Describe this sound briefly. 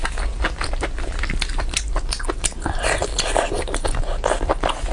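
Close-miked eating of boneless chicken feet: biting and chewing with a dense run of small sticky clicks and crunches, a little louder in a few stretches.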